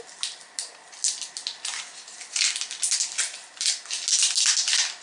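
Plastic candy-bar wrapper crinkling as it is pulled open by hand, in scattered crackles that bunch up about halfway through and again toward the end.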